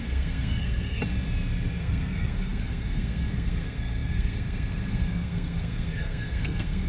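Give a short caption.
Cockpit noise of a Cessna Citation V jet taxiing: the steady whine of its turbofan engines over a low rumble.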